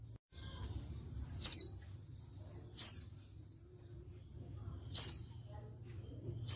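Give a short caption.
Female white-eye (pleci) calling.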